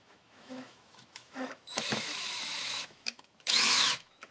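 Cordless driver running in two short bursts, the second louder with its pitch rising and falling, turning a 1-inch pocket-hole screw in OSB that will not drive farther and just spins.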